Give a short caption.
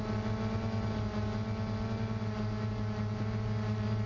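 DJI Phantom quadcopter's four motors and propellers buzzing steadily, heard close up through the camera on the drone itself, the pitch wavering slightly as it manoeuvres.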